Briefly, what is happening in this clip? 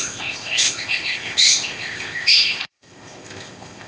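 Small caged birds calling: many short, sharp chirps and squeaks at irregular intervals, several birds at once.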